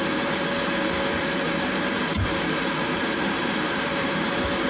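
Steady background hiss of the recording with a faint steady hum, broken once by a single short click about two and a half seconds in.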